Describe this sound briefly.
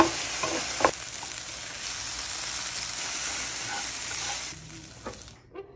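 Food frying in a pan.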